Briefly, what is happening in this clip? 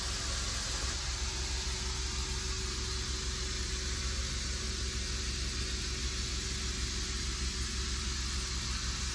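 Steady, unchanging low hum with a hiss above it, the sound of a machine running, with no break or change in pitch.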